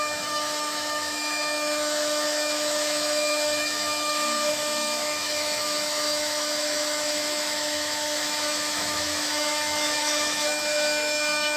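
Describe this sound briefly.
1325 CNC router spindle carving a wooden door panel: a steady whine of several fixed tones over the rasp of the bit cutting wood.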